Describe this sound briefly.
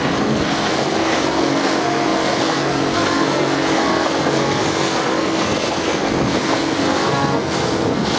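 Motorboat engine running steadily under way, with wind buffeting the microphone and water rushing along the hull.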